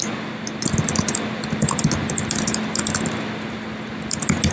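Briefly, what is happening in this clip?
Computer keyboard typing.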